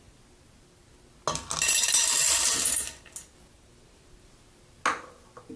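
Corn kernels poured from a measuring cup into an empty stainless steel saucepan, clattering against the metal for about a second and a half. A single sharp knock follows about five seconds in.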